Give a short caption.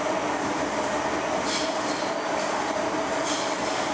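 MTR M-Train, a Metro-Cammell electric multiple unit, running through a tunnel, heard from inside the car by the door: a steady, loud roar of wheels on rail with a low hum.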